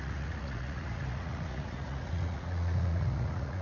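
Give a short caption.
Off-road vehicle engines running at low revs while crawling through mud and ruts.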